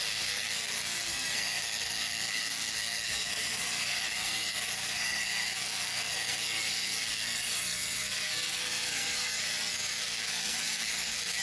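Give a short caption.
Corded electric horse clippers running steadily, their motor buzzing as the blades cut through a horse's coat.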